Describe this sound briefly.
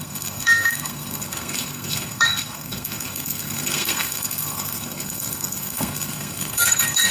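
Egg and bread frying in a nonstick pan with a steady sizzle, broken by several sharp clinks of a metal fork against the pan as the egg layer is pressed flat.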